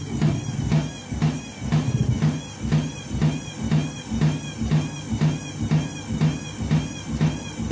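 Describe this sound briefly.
Candy front-loading washing machine turning its drum during an intermediate spin.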